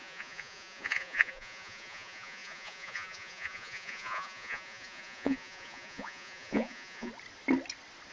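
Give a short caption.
Small garden pond water trickling and dripping.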